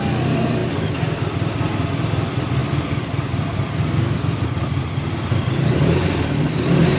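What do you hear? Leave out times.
Motorcycle on the move: engine running under wind and road noise.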